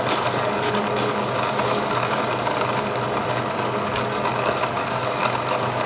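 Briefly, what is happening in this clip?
A steady mechanical hum and rattle from a small motor, with a few faint clicks.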